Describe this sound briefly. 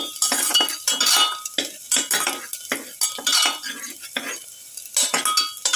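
Perforated steel spatula scraping and clinking against a stainless-steel pan in quick, repeated strokes, stirring garlic cloves frying in a little oil, with a light sizzle underneath.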